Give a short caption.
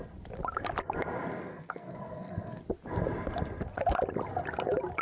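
Water gurgling and sloshing with frequent sharp clicks and knocks, in uneven swells.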